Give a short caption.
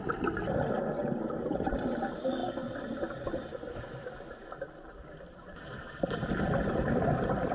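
Scuba diver's breathing through a regulator heard underwater.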